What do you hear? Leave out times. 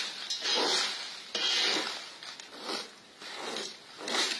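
Long-handled broom sweeping dry leaves across dirt and grass.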